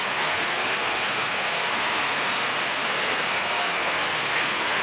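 Rain falling steadily on forest trees and broad leaves, an even, unbroken hiss with no let-up.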